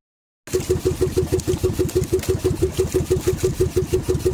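A boat engine running steadily at a slow, even beat of about four to five pulses a second. The sound cuts out completely for about half a second near the start, then resumes unchanged.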